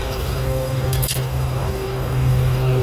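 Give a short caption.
Wet stone slices (petrified wood and agate) being handled and set into a wire rack: scattered sharp clicks and clinks of stone against stone and against the wire.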